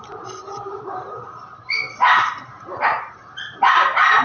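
A dog barking: several short barks, starting about two seconds in and coming closer together near the end.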